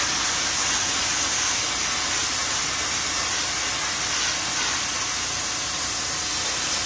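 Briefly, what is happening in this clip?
Plasma cutter cutting thin 26-gauge sheet metal.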